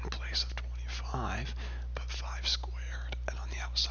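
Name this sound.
computer mouse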